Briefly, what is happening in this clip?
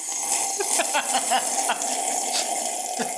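A man slurping coffee from a mug in one loud, really long sip, drawing in air and liquid together with many small crackles.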